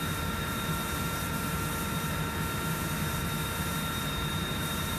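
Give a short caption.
An automated robotic spray-painting line running: a steady rushing noise with a low hum and several steady whining tones.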